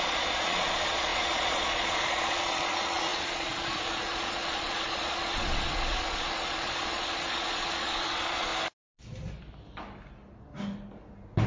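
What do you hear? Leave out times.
Hot air gun blowing steadily as it heat-shrinks a tube sleeve onto a splice closure's cable port, with a faint steady hum under the rush of air and a few light knocks.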